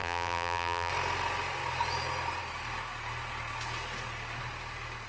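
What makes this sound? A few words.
backhoe loader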